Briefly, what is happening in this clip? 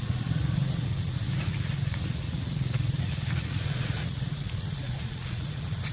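Steady outdoor ambience: a high, even insect drone over a low steady hum, with a few faint clicks and rustles from two macaques scuffling in dry leaf litter.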